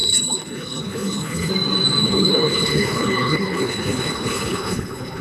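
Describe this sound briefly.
Wagons of a passing ore train rolling by at close range, with a steady heavy rumble of wheels on the rails.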